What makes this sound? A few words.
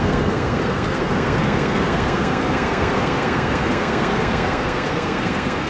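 surf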